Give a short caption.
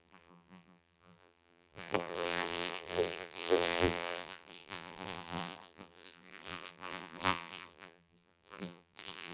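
Clear plastic packaging crinkling and rustling as snorkel masks are unwrapped by hand, in bursts broken by short pauses.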